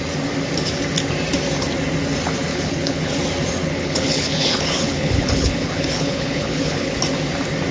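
Fork stirring fettuccine noodles in a stainless steel pot of boiling water, with light scrapes and clinks of the fork against the pot, over a steady low hum and hiss.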